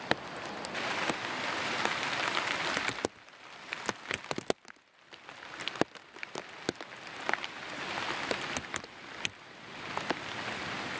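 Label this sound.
ambient noise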